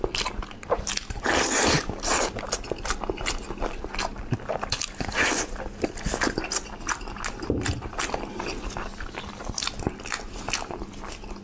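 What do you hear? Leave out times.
Chewing and biting of boiled pork skin rolls: wet, sticky mouth sounds with many small clicks and a few louder bites.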